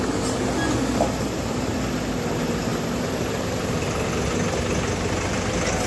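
Loaded Tata truck's diesel engine running steadily under load as the truck creeps up a muddy, potholed slope.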